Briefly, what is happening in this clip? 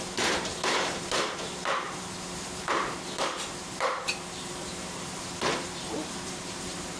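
Chinese cleaver chopping chicken on a wooden chopping block.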